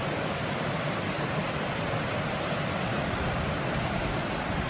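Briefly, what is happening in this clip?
Steady rushing of a waterfall and cascading stream water.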